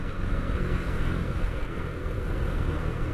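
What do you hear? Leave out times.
KTM Duke 390's single-cylinder four-stroke engine running under way. The revs climb and fall back several times as it accelerates through the gears and eases off.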